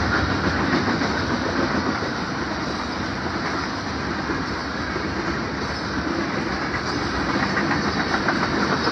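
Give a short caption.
Mixed freight train cars rolling past at close range: a steady rumble and clatter of steel wheels on the rails, with no horn sounding.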